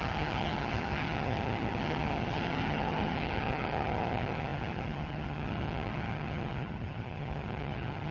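Twin engines of a Canadair firefighting water bomber running steadily as it flies low past and away, the sound easing a little from about four and a half seconds in.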